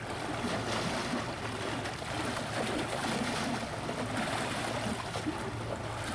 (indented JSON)
{
  "title": "淡水區文化里, New Taipei City - tide",
  "date": "2016-03-02 12:23:00",
  "description": "The river, tide\nZoom H2n MS+XY",
  "latitude": "25.17",
  "longitude": "121.43",
  "timezone": "Asia/Taipei"
}